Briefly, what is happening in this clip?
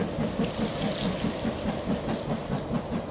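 Steam-hauled heritage train running.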